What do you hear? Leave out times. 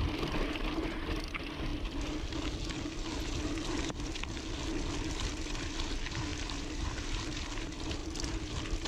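Intense Sniper cross-country mountain bike riding along a dry, dusty dirt trail, heard from its onboard camera: a steady rush of tyre and wind noise with scattered small clicks and rattles from the bike over the bumps.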